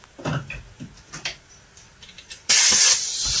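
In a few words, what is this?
airbrush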